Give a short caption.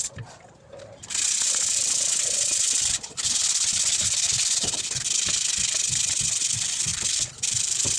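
Sandpaper rubbed by hand over the rusty metal legs of a swivel office chair base.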